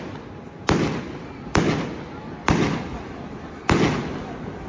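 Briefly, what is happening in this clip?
Aerial fireworks display.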